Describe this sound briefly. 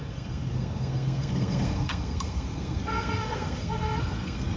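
Steady running noise of a motor scooter on the road.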